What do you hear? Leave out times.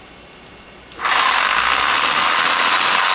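A Dremel rotary tool spinning up the turbine of a homemade soda-can jet engine.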